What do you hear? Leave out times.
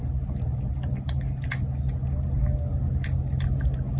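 A cat chewing wet cat food from a plate: faint scattered clicks and smacks of chewing over a steady low hum.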